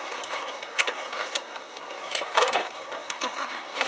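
An Allen key turning the small locking screw up into a free-float handguard on an AR-15 upper, giving a few faint, irregular metal clicks and taps. The loudest tap comes a little past the middle.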